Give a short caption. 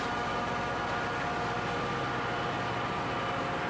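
Norfolk Southern EMD SD40-2 diesel locomotives, 16-cylinder two-stroke engines, running at full throttle in notch 8 while pulling a freight train. A loud, steady engine drone with a set of steady tones over it.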